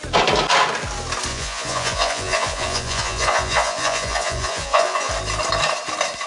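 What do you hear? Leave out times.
Fried chicken wings and sliced vegetables being stir-fried in a hot skillet, sizzling, while a wooden spatula tosses them with frequent knocks and scrapes against the pan.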